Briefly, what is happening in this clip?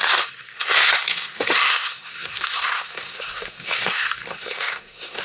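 Hands crushing and crumbling dried, starch-dusted soap pieces and shavings.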